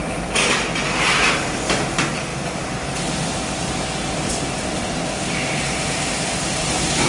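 Steady room hiss and hum, with a few brief clicks about a second in and again near the end.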